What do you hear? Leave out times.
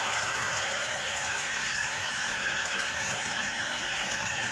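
Model trains running on a layout's track: a steady rolling whir of wheels and motors as a passenger train passes close by.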